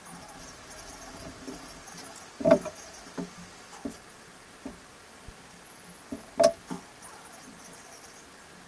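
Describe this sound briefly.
Wooden rack parts and bar clamps being handled and tightened during a glue-up.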